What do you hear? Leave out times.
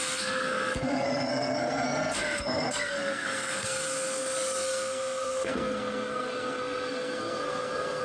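Dyson DC07 upright vacuum cleaner, fitted with a 120-volt motor, switched on.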